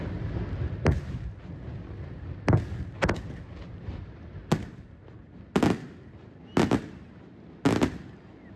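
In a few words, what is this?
fireworks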